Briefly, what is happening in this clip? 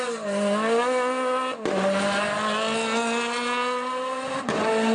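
Racing car engine held at high revs, its note dipping briefly and climbing back.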